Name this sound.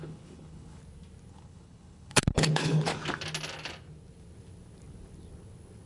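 rifle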